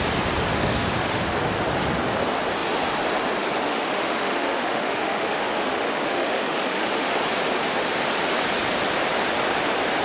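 Sea surf: small waves breaking and washing in as a steady rush.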